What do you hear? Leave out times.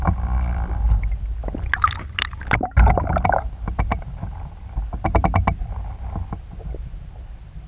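Muffled underwater rumble.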